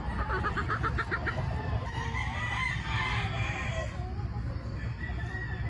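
Gamefowl chickens: a quick run of about ten clucks in the first second and a half, then a rooster crowing in the background.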